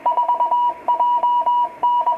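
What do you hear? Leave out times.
Ham radio repeater identifying itself in Morse code through the transceiver's speaker: a single mid-pitched tone keyed on and off in dots and dashes.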